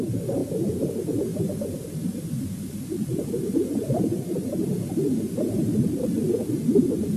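Low, muffled murmur of many voices that keeps going without a break. Near the end comes a short, sharp, higher-pitched call whose pitch bends.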